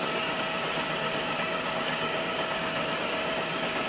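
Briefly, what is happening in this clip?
Workshop machinery running steadily: a constant mechanical hum with a steady pitched whine that does not change.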